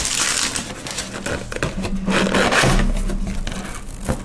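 Outer packaging covering being torn and peeled off a drone's box, with irregular crinkling and crackling and one sharper rip a little under three seconds in.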